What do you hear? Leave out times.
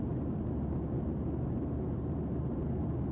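Steady cabin noise inside a Boeing 737-700 in flight: the CFM56-7B turbofans and rushing airflow, a low, even roar with no change.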